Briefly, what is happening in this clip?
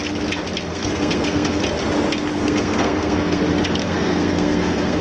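Concrete being crushed by a Liebherr 954 high-reach demolition excavator, rubble crumbling and falling in a continuous crackle of small impacts, over the steady hum of the machine's six-cylinder diesel and hydraulics.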